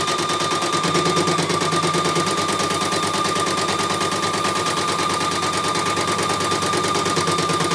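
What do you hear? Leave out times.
CNY E900 computerized embroidery machine stitching a design.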